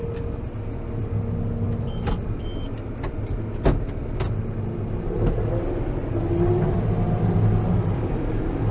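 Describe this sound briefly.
Tractor engine running steadily.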